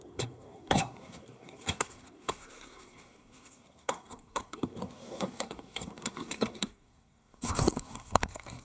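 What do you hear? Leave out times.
Handling noise: scattered clicks, knocks and rustles of objects being picked up and moved close to the microphone.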